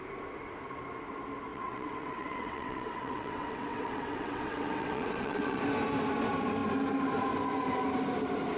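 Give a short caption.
Electric train approaching and slowing, its traction motors whining in a pitch that falls slowly throughout, over a heavy running rumble.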